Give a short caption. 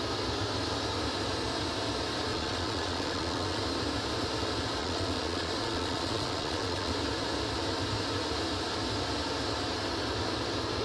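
Steady hiss-like test noise, with deep bass under it, played through a Carvin TRx3903 column array speaker and its TRx3018A powered subwoofer as a level-measurement signal.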